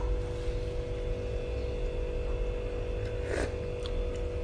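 Steady low electrical hum, with a faint brief rustle about three and a half seconds in.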